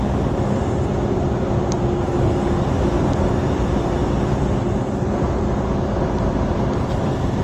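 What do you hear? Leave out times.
Steady low drone of a truck's engine and tyres heard from inside the cab while cruising on the highway, with a faint steady hum in it.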